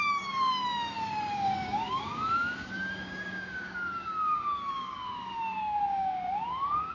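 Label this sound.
fire engine siren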